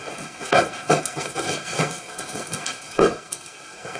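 Pillows being set and patted into place on a bed: pillowcases and bedding rustling, with two sharper soft thumps, about half a second in and again past the middle.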